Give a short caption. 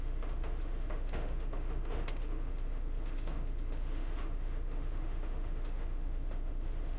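Steady low rumble and hum with scattered light clicks and knocks.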